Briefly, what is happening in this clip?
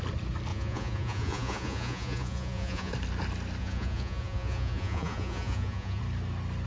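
Water splashing from swimmers kicking and stroking in a pool, over a steady low hum.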